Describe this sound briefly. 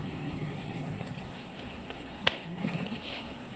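Steel hand tools clinking and tapping against the timing gears and front plate of a Perkins four-cylinder diesel engine block.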